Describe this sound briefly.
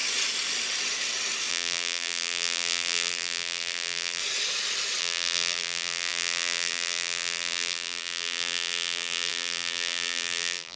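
A custom-built toilet flushing with the water pressure turned all the way up: water rushes in and swirls in the bowl.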